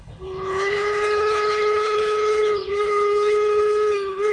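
A vintage 4-4-0 steam locomotive's whistle blowing one long, loud blast that starts about half a second in. It wavers briefly twice.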